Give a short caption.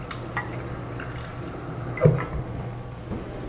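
Glass and ceramic jars clinking and knocking as they are handled and set down on a plastic kitchen scale, with a few sharp knocks among quieter handling. Water is poured and dripping into a jar.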